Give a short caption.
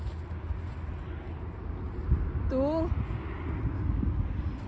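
Wind rumbling on a phone microphone outdoors, a low steady buffeting.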